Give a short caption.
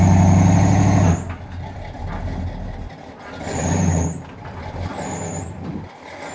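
Box Chevy Caprice's engine revving in two long surges as the car is driven up the ramps onto a flatbed car trailer, with a high, wavering squeal over the revs.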